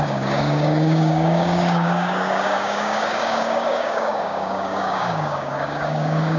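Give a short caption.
Ford Ranger pickup engine revving up and down again and again as the truck spins doughnuts, with its tyres spinning and hissing through loose dirt.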